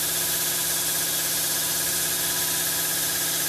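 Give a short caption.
Air spray gun hissing as gelcoat flake is sprayed, over the steady hum of an air compressor running.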